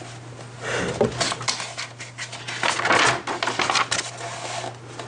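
Pages of a picture book being turned and pressed flat by hand: paper rustling with light taps and scrapes, the loudest rustle about two and a half seconds in.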